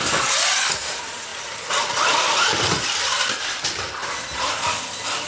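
UDIRC 1202 1:12 scale electric RC truggy driving on a smooth shop floor: its motor and drivetrain whine in repeated spurts as the throttle is opened and let off, the pitch sweeping up and down.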